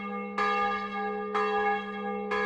Pl. du Château, Frazé, France - Frazé - église Notre Dame
Frazé (Eure et Loir)
Église Notre Dame
Une seule cloche - Volée